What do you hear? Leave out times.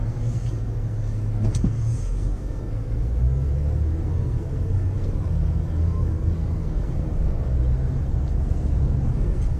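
Car interior road noise while driving: a steady low rumble from engine and tyres, with a few brief clicks.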